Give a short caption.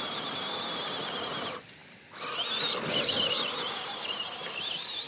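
Electric motor and gear drivetrain of a 1/10-scale RC rock crawler whining under throttle as it climbs loose gravel, the pitch wavering with load.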